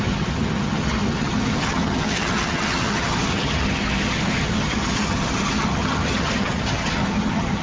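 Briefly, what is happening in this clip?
Steady hiss of traffic on a rain-soaked road mixed with falling rain, under a low steady hum.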